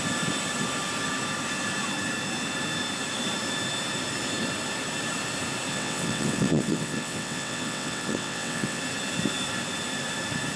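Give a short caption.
Steady rush of wind and machinery noise on the deck of a navy ship in heavy seas, with a thin high whine held over it throughout. A few dull thumps break in.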